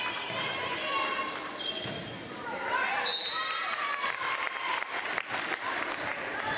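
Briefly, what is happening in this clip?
Volleyball match sounds in a gym.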